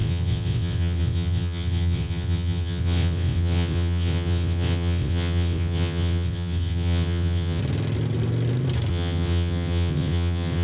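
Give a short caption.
Harley-Davidson Dyna's V-twin engine running with its slip-on mufflers removed, so the exhaust comes straight out of the open header pipes. Loud and steady.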